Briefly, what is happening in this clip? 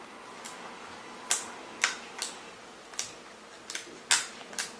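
Irregular sharp clicks and ticks of fingernails picking at a plastic CD case, working at its security sticker.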